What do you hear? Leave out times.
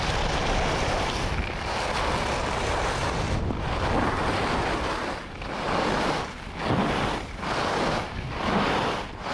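Rossignol Hero slalom skis on packed-powder corduroy with wind rushing over the microphone.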